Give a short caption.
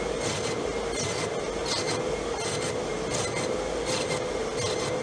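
Table saw running steadily while its blade rips thin wood strips.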